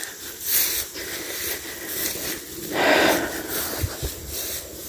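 A breathy exhale close to the microphone about three seconds in, over faint outdoor background noise, with a couple of soft low thumps just after.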